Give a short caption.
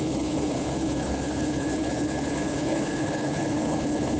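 Jet airliner cabin noise in the climb after takeoff: a steady engine drone and rushing airflow heard from inside the cabin, with a faint high whine that wavers slightly in pitch.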